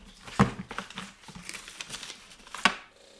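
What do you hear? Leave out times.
Short knocks and clicks over a faint rustle, like objects being handled near the microphone.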